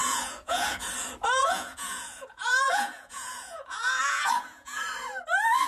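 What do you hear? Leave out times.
A woman moaning and gasping in a quick series of short cries that rise and fall in pitch, the sounds of a woman in labour.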